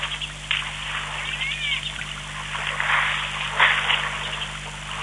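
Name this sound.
water splashing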